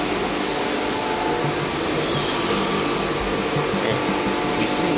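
Steady hum of running machinery, an even noise with several constant tones, like a motor or fan running, with a brief high hiss about two seconds in.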